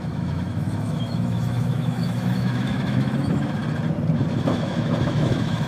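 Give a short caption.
Heavy diesel engines of a bulldozer and dump trucks running, the engine note shifting up and down.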